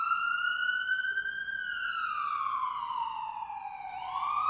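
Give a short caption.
Police siren wailing.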